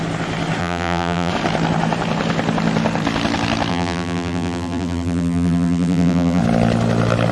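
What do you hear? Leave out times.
Helicopter flying low over the fire.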